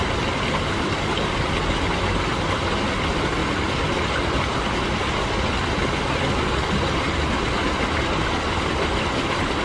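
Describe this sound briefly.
Steady rushing of a shallow stream flowing over stones, with a low rumble underneath.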